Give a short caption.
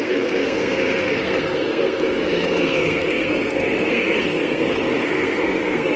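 Large-scale model steam locomotive running along model railway track close up: a steady rumbling whir of its motor and wheels on the rails.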